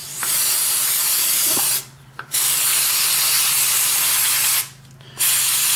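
Aerosol carburetor cleaner sprayed through its red extension straw onto a dirty lawn-mower carburetor to knock off the outside grime: three long hissing bursts, the first starting about half a second in, with short breaks between them.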